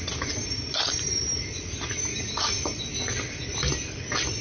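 A cricket trilling steadily at a high pitch, with a handful of scattered knocks and clicks.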